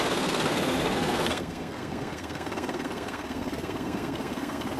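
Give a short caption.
Navy MH-60 Seahawk helicopter hovering low, a loud steady noise of rotor and rotor wash.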